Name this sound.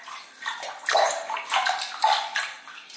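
water splashing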